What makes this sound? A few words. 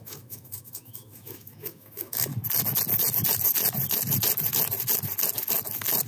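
fish scaling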